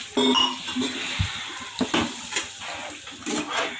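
Steel slotted spoon stirring watery masala gravy in a pot, clinking against the pot's side a few times, the loudest knock about half a second in.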